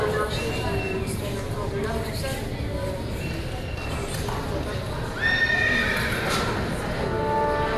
Château dAngers, Angers, France - (584 BI) Apocalypse Tapestry
Binaural recording of a walk-around Apocalypse Tapestry exhibition at Château d'Angers.
Recorded with Soundman OKM on Sony PCM D100
France métropolitaine, France, 17 August 2019